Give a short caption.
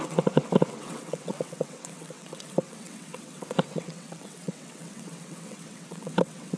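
Gloved hands handling fishing tackle close to the microphone.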